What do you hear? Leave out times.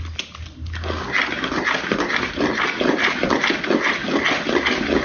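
Wire whisk beating pancake batter in an aluminium bowl.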